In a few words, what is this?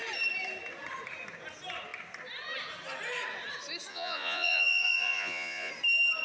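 whistle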